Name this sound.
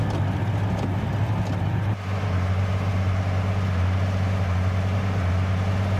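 tractor engine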